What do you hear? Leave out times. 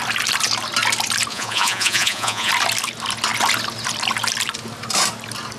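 Wet ground paste being scraped off a stone grinding slab by hand and gathered into a small plastic bowl: irregular wet squelching and scraping.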